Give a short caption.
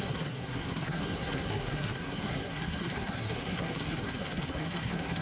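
Helicopter engine and rotor heard from inside the cabin, a loud steady drone.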